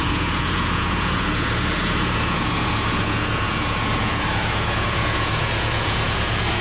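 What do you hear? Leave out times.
John Deere tractor's diesel engine running steadily under load while driving a forage harvester that is chopping alfalfa.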